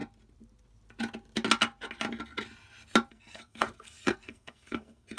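Starlink power cord plug being pushed through a hole in the wall, knocking and scraping against the stainless steel cover plate and the hole's edge: a run of sharp clattering knocks and clicks.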